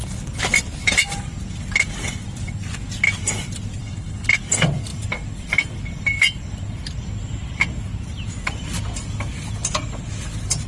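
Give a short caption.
Irregular sharp metal clinks as a bottle jack's threaded extension is turned up by hand against a tractor axle.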